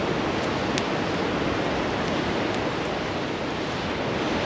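Steady rushing of river water, with a few light crackles from a wood campfire.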